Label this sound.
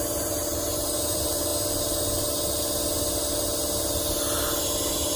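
background noise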